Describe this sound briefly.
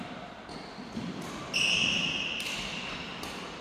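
Badminton rally in a large echoing sports hall: rackets striking the shuttlecock with sharp, echoing cracks.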